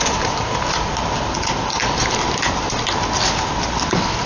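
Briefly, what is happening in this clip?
Sheet of kami origami paper crinkling and crackling softly between the fingers as it is folded and pressed flat, in a scatter of small irregular crackles.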